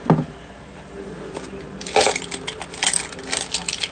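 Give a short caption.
Small hard objects knocked and clattering together as they are handled on a counter.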